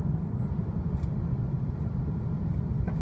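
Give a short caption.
Jet airliner climbing just after takeoff, heard from inside the passenger cabin: a steady, loud, low roar of the engines.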